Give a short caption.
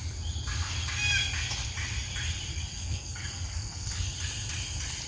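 Outdoor ambience: a steady high-pitched insect drone.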